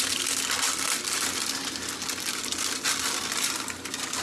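A sleeve of crackers being crushed by hand inside its paper wrapper: the paper crinkles and the crackers crunch, with a couple of sharper cracks about a second in. The crackers are being broken into crumbs for a casserole topping.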